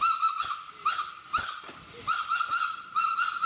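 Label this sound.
steam locomotive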